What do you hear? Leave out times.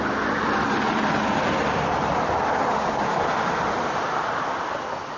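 A vehicle passes by.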